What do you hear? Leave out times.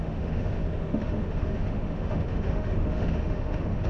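Car driving: a steady low engine and road drone, with a few faint ticks.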